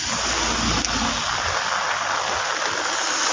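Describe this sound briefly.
Running water splashing and gurgling steadily.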